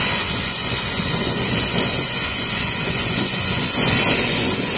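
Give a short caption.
Oxy-propane cutting torch hissing steadily as its cutting-oxygen jet burns through quarter-inch steel plate, the hiss rising and falling a little as the cut goes on.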